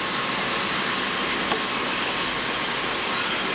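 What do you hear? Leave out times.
An engine running steadily at idle, a constant drone with a hiss over it.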